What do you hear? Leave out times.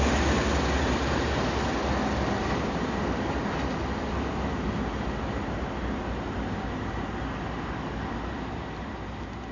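A train passing at close range, led by a maroon passenger car.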